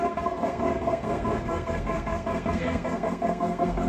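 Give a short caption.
Old sedan's engine running steadily at idle, loud and even.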